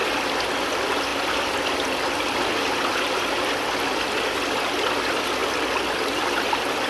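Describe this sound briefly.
Steady rushing, bubbling water in the aerated chamber of a pond filter, where air churns Kaldnes moving-bed filter media.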